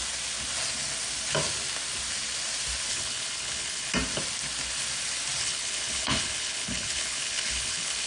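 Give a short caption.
Sliced bell peppers and red onions sizzling steadily in oil in a stainless steel pan while being stirred with metal tongs.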